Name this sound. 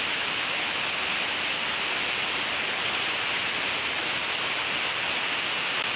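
background hiss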